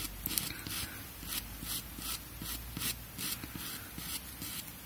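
Pencil flicking short hair strokes on paper: faint, quick scratches, about two to three a second.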